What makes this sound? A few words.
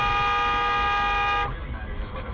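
car horn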